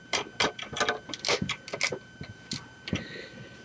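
Plastic Lego mech parts clicking and tapping as the model is handled: about seven light, irregular clicks, the sharpest about one and a half seconds in, with a faint rustle near the end.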